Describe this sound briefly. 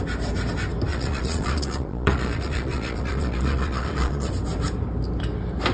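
Soft pastel scratching and fingers rubbing on watercolor paper, as pastel is smudged and drawn into the trees.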